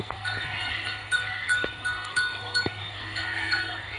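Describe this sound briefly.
Goats in a pen, with faint calls now and then, a thin bell-like ringing that comes and goes, and several sharp clicks.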